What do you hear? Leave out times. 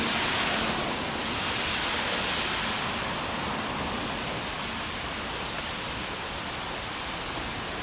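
Steady hiss of light rain.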